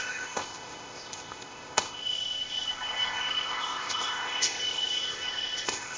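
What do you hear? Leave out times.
Tennis balls struck by rackets in a forehand rally.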